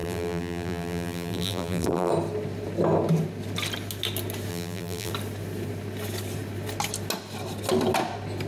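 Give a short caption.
Clinks and knocks of dishes and cutlery being handled.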